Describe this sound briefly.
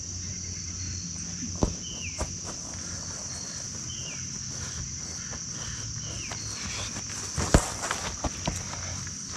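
Steady high-pitched chorus of crickets, with a few sharp thuds of a soccer ball being kicked on grass, the loudest one late on.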